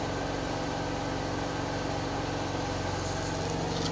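Semi truck's diesel engine idling, heard from inside the cab: a steady low hum.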